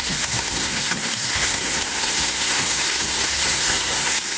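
Fresh spinach and parsley leaves sizzling in hot oil and garlic in a frying pan, a steady frying hiss.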